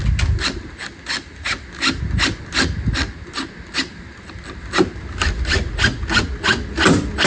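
Cordless drill driving screws through a wheel spat into a caravan's corrugated sheet-metal wall: a run of short, sharp strokes, about three a second, that grow louder near the end.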